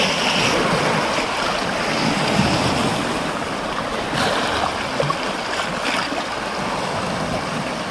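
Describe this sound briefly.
Calm Black Sea waves lapping and washing around shoreline rocks, rising and falling in gentle swells.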